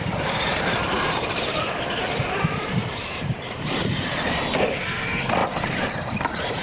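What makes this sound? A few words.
RC truck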